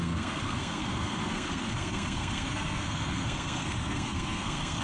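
Stream water rushing, a steady even noise.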